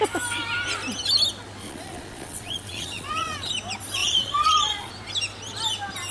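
Birds chirping and calling: many short, arched chirps overlapping one another.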